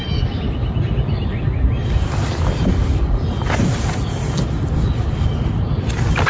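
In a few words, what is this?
outdoor ambience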